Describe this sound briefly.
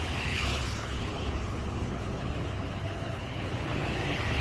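Steady low rumble of background noise.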